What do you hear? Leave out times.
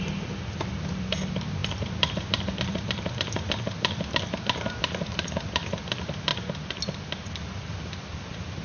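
Hands handling small hard objects.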